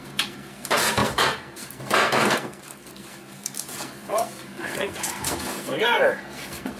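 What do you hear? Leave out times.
The steel seat pan of a John Deere 2720 tractor seat clunking and scraping on a steel workbench while its glued-on vinyl cushion is pried and torn off. Irregular knocks and clatter run throughout over a steady low hum.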